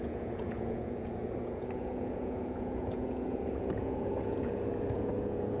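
Boat motor running steadily, a continuous hum with a few steady tones.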